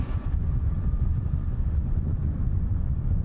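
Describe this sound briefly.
Electric tram pulling away.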